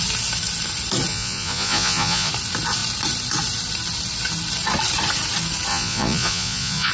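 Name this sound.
frying fish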